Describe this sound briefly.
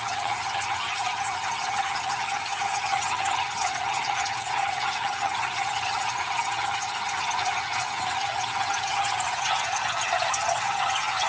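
Several thin streams of water falling from a tank filter's perforated spray bar and splashing onto the water surface, a steady even splashing, with a low steady hum underneath.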